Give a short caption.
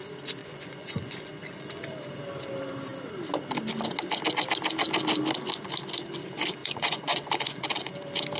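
Chef's knife chopping onion and small sweet peppers on a wooden cutting board.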